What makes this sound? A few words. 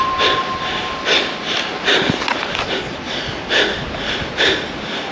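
breathing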